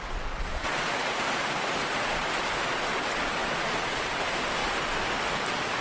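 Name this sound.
stream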